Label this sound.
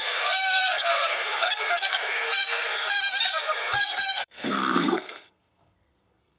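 waterfowl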